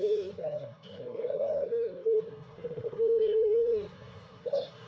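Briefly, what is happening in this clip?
Ringneck dove cooing.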